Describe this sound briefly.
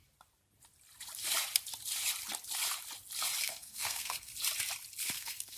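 Muddy water sloshing and splashing as a child scoops and throws it out of a shallow pool by hand and with a steel bowl, bailing it down to get at the fish.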